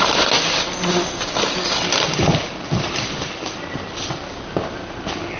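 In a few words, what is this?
footsteps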